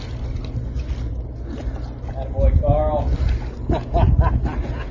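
Low rumble of wind on the microphone and water splashing against the side of a boat as a hooked shark thrashes at the surface, with short indistinct voices about halfway through.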